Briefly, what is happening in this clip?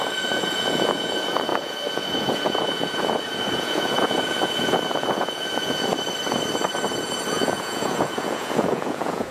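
Siemens Nexas electric multiple unit pulling in along the platform, its wheels clattering rapidly over the track.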